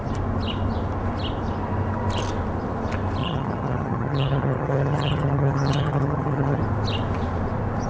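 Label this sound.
bird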